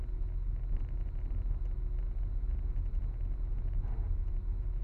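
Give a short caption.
Steady low rumble of a passenger train running, heard from inside the carriage.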